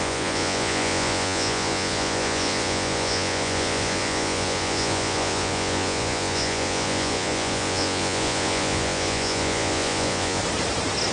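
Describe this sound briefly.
Muddy floodwater from a cloudburst rushing past trees in a steady, unbroken rush.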